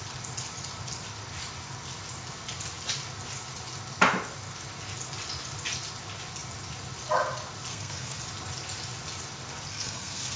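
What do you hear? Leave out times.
Eggs in tomato sauce frying in a pan, a steady sizzle with fine crackling. A few sharp clicks and knocks stand out.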